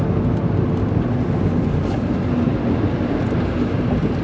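Steady low rumble of a car being driven, heard from inside the cabin: engine and tyre noise on the road.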